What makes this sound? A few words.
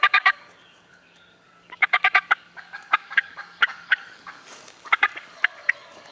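turkey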